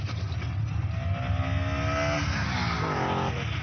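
A car engine accelerating hard, its pitch climbing steadily and then dropping quickly about two and a half seconds in, over a steady low rumble of other engines.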